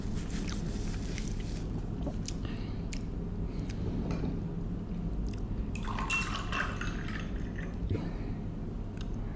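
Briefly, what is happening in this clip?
A person chewing food close to the microphone, with small wet mouth clicks scattered throughout, over a steady low hum.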